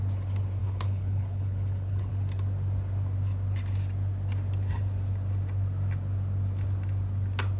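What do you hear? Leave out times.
Scattered light clicks and rubs from hands handling a white plastic Wi-Fi router and swinging up its hinged antennas, over a steady low hum.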